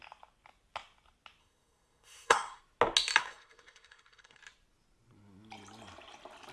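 A small glass bottle's cap is twisted open with a couple of light clicks and two sharp cracks about two and a half seconds in, followed by a brief crackle, then blue liquid is poured from the bottle into a glass for the last few seconds.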